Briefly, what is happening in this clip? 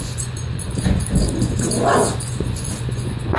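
Two small dogs, one a Yorkshire terrier, playing rough.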